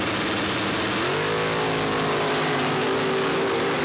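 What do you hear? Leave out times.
Chevrolet S-10 drag pickup's engine idling choppily.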